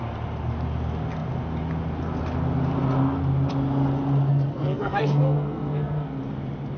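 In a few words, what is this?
vehicle engine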